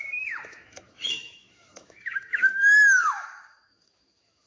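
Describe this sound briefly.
Black-naped oriole singing: fluid whistled phrases that slide up and down in pitch, with short pauses between them.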